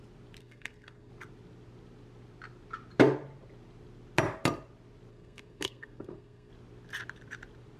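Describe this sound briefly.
Kitchen food-prep sounds: scattered knocks and clinks of a knife, dishes and a glass bowl, under a faint steady low hum.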